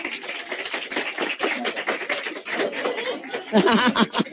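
Scattered applause from a small audience as someone is introduced, a quick run of many light claps, with a short laugh about four seconds in.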